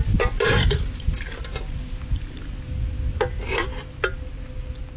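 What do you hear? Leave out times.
A metal ladle clinking and scraping against an aluminium soup pot and bowl in scattered sharp knocks, with two stretches of low rumble.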